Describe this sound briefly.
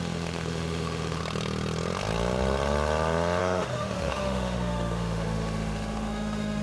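1963 Montgomery Ward Sea King 5 hp two-stroke outboard motor running on a stand out of the water, cooling water spraying from the lower unit.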